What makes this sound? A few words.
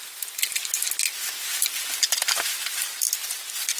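hand tools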